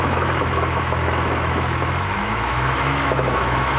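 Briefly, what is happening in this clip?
Old Gradall crawler excavator's engine running as the machine tracks away, its pitch swelling up and dipping back several times over the steady noise of the moving tracks.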